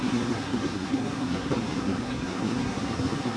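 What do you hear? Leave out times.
Workshop machine noise.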